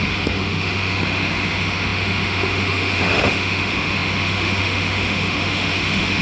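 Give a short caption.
Class 172 Turbostar diesel multiple unit idling while stationary.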